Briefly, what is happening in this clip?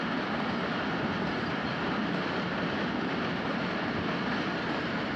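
Passenger coaches of the Jaffer Express running at speed, a steady rumble of wheels on the rails heard close alongside the coach.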